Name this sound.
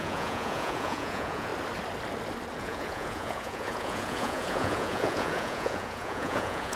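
waves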